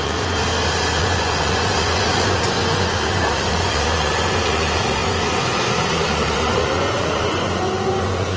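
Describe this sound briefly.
Caterpillar 320D crawler excavator's six-cylinder diesel engine running steadily as the machine swings and raises its mud-filled bucket.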